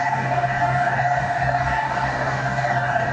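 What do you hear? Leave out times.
Komatsu D20P mini crawler bulldozer's diesel engine running steadily under load as it pushes through deep mud, with steady whining tones over the engine.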